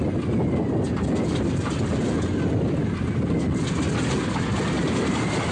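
Boeing B-17's number two engine, a Wright R-1820 Cyclone nine-cylinder radial, running steadily just after being started, a dense rumble. A faint whine wavers up and down in pitch above it.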